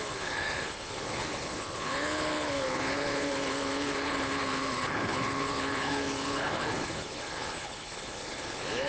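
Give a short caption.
Radio-controlled airboat's motor and propeller running, its pitch rising and falling again and again as the throttle is opened and eased off.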